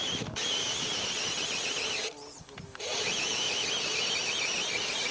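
Radio-controlled rock crawler's electric motor and gears whining, the pitch wavering as the throttle is worked. It stops for about a second halfway through, then starts again.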